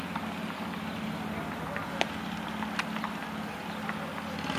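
Steady low hum of outdoor background noise with a few short, sharp knocks, the sharpest about two seconds in.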